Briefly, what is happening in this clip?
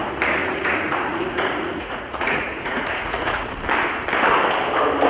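Table tennis rally: a celluloid ping-pong ball struck back and forth by rubber-faced paddles and bouncing on the table, a quick, even run of sharp clicks.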